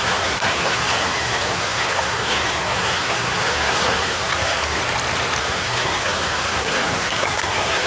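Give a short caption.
Steady rushing of a river.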